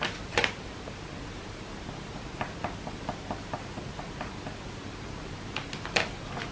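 Oil pastel sticks clicking and rattling against each other as one is set down in and picked from their box: three clicks at the start and a short clatter near the end. In between, faint quick ticks of a pastel stroking across paper.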